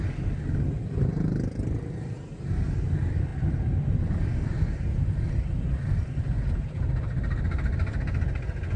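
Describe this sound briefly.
Heavy road traffic heard from a moving vehicle: a steady low rumble of engines and tyres from the motorcycles and cars crowding the road.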